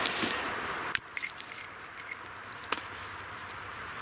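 Rustling of dry grass and forest litter, with a few sharp clicks and snaps. A steady hiss for about the first second cuts off abruptly.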